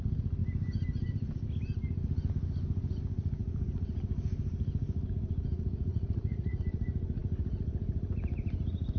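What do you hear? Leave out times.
A motor running steadily with a low, even drone.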